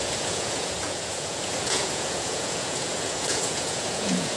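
Steady hiss of water, cut by two sharp clicks about a second and a half apart, the first about two seconds in, and a brief low voice sound near the end.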